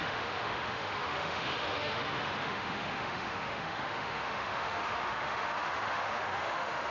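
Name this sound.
jet airliner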